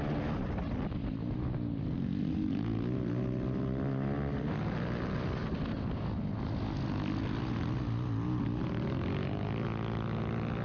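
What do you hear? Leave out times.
Grass kart engine running hard at racing speed, its revs rising and falling several times as the kart slows for corners and accelerates out again.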